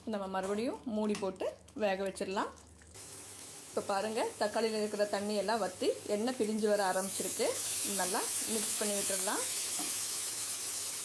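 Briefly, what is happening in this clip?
Thick tomato thokku sizzling in sesame oil in a kadai as it cooks down toward the point where the oil separates.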